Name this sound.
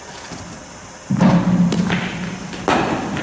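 cricket bat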